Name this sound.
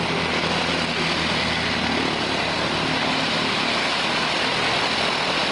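light aircraft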